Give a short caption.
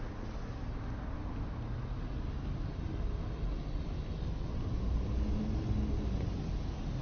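Street traffic.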